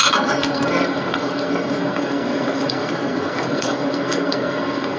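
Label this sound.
metal parts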